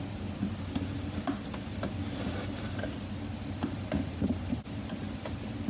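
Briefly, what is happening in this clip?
A metal utensil stirring glue and shaving cream in a glass bowl, making faint irregular clicks and taps against the glass.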